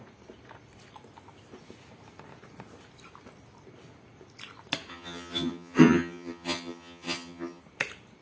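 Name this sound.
eating noodles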